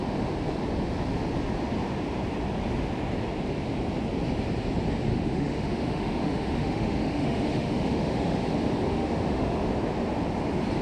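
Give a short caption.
Ocean surf washing onto the beach in a steady rush, with a few louder hissing wave breaks, and wind rumbling on the microphone.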